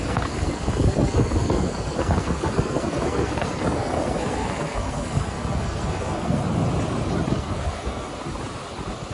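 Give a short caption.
Wind buffeting the microphone.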